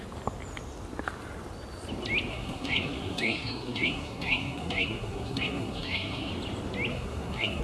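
Eurasian nuthatch singing a run of about eleven evenly spaced whistled notes, each dropping in pitch, roughly two a second, starting about one and a half seconds in.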